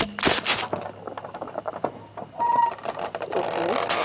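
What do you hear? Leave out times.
Handling noise on a phone's microphone.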